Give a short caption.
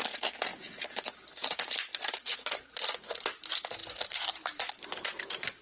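Scissors cutting open a stiff plastic blister pack: many irregular snips, crackles and crinkles of the plastic and card.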